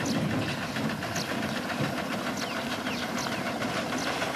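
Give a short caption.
Heavy construction machinery running: a diesel engine working with rattling and clanking.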